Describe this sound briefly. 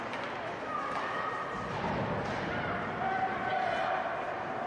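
Ice hockey game sounds: voices calling and shouting across the rink, with sharp knocks and thuds from sticks, puck and players hitting the boards.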